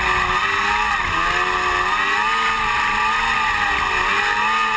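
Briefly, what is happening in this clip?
Onboard sound of an open-wheel dirt-track race car's engine at racing speed, loud and unbroken.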